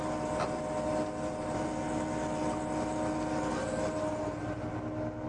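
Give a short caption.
Volumetric concrete mixer truck running, a steady engine and machinery drone with a strong hum.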